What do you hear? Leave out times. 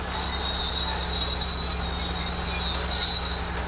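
Crawler bulldozer's diesel engine running steadily under load, with a constant high-pitched whine over it.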